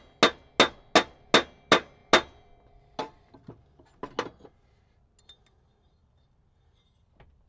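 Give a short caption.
Hammer tapping a steel taper-lock pulley, each strike ringing. There is a quick group of about five strikes.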